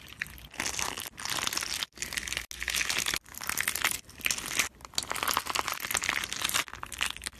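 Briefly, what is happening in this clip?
Hands squeezing and kneading crunchy slime packed with beads and polymer clay fruit slices: dense, irregular crunching and crackling from press after press, with a few brief breaks.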